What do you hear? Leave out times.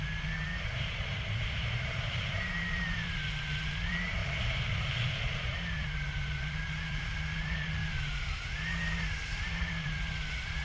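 Wind rushing over the camera microphone in paraglider flight, a steady low rumble, with a thin whistling tone that wavers slowly up and down through most of it.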